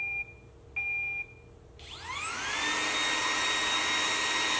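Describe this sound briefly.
Roomba 980 robot vacuum playing a short rising chime.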